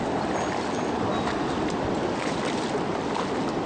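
Steady rush of river current flowing over shallows, with a few faint clicks.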